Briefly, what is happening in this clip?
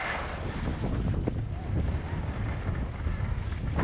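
Wind buffeting the microphone of a camera carried by a moving skier.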